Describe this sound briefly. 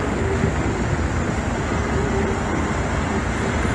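Steady street traffic noise from idling and slow-moving vehicles, fire engines and cars among them.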